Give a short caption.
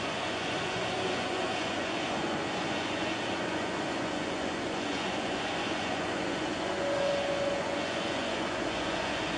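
Hartford HB 3150 bridge-type CNC milling machine running, a steady mechanical whir as its spindle head moves.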